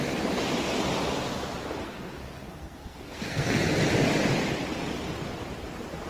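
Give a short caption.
Small sea waves breaking and washing up a sandy beach.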